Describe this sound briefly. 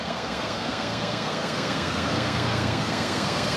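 Road traffic.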